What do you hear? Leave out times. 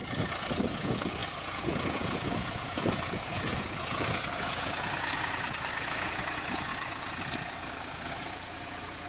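Agri King AK-T54 tractor's diesel engine running steadily under load as it pulls a disc plough through the soil.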